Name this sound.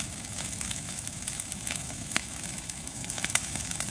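fire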